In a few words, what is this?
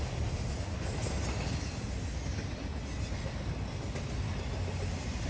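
freight train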